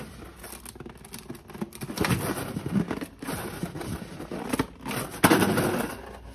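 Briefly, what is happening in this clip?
Hands working slime ingredients out of balloons and piping bags: two long bouts of crackly, scraping handling noise full of small clicks.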